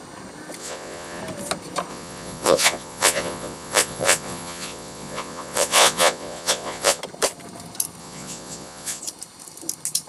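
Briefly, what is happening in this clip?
Irregular sharp clacks and knocks of plywood panels being handled and fastened, with a pneumatic brad nailer shooting brads into the plywood.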